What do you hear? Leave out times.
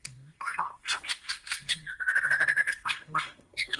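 Borneo white-rumped shama (murai batu) singing loudly: fast, varied phrases of sharp chattering notes and quick whistled sweeps.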